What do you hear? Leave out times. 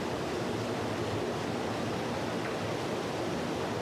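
Small waterfall within a forest river, water pouring into a deep pool: a steady, even rush of falling water.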